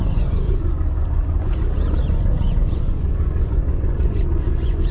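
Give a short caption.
Fishing boat's engine running steadily, a low, even rumble.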